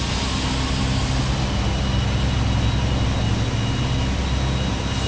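Steady low mechanical drone of a running machine, with several held low tones under an even hiss, cutting off abruptly near the end.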